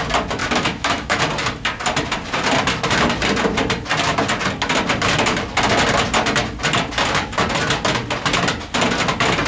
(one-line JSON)
{"title": "Lithuania, Utena, raindrops on balcony", "date": "2011-05-23 12:20:00", "latitude": "55.51", "longitude": "25.59", "altitude": "120", "timezone": "Europe/Vilnius"}